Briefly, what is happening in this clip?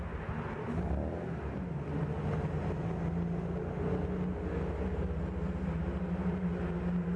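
Bugatti Type 35 engine driving under way, heard from the open cockpit, its note rising and falling through the gears as it accelerates.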